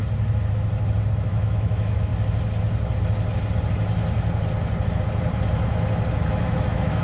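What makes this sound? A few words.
diesel locomotive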